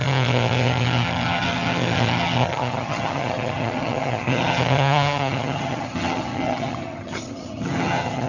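A small engine running at a steady high pitch. About two and a half seconds in, its note drops, then swings down and back up several times.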